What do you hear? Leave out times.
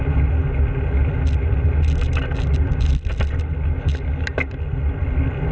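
Steady low rumble of wind buffeting and road vibration on a handlebar-mounted GoPro as a bicycle rides along tarmac.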